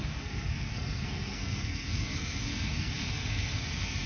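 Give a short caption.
Passenger coaches rolling past along a station platform: a steady rumble of wheels on the rails.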